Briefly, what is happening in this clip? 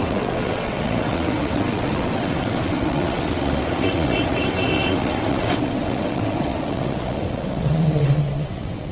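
Bus engine and road noise heard from inside the cabin while driving in heavy rain: a continuous low rumble under an even hiss of tyres and rain.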